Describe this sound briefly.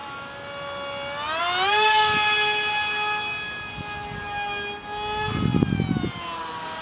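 Tiny 8 mm electric motor of a micro foam RC delta wing, direct-driving its propeller, whining at a high pitch that rises and falls again and again as the throttle is worked in flight.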